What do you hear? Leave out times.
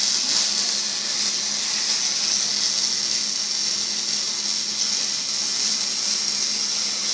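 Plasma cutter slicing through the steel exhaust pipe under an Infiniti G35 coupe during a muffler and resonator delete.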